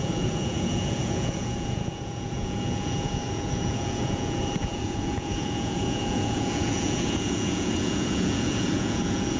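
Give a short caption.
Parked Airbus A320-family jet airliner humming on the apron with its engines off, most likely its auxiliary power unit running. It makes a steady whine with several high tones over a low rumble, unchanged throughout.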